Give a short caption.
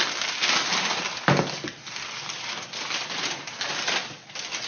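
Thick packing paper crumpling and rustling in irregular bursts as it is pulled off and unwrapped from a frying pan, with a few brief pauses.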